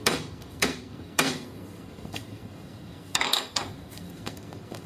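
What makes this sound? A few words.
hammer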